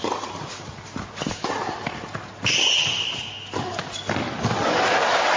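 Tennis rally on an indoor hard court: a serve and racket strokes on the ball in sharp pops, with players' footsteps and a brief high squeal about two seconds in. Near the end the crowd applauds the won point, cut off abruptly.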